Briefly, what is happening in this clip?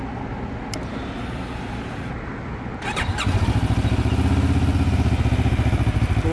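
Benelli TRK702X's 693 cc two-cylinder engine being started.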